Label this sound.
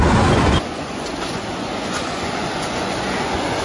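wind noise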